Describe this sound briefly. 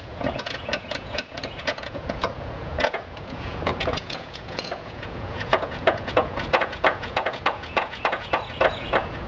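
Ratchet wrench clicking as a 10 mm nut is backed off.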